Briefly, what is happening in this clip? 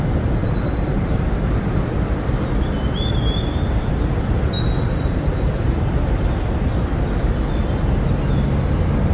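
Outdoor town ambience: a steady low rumble of traffic, with birds chirping now and then.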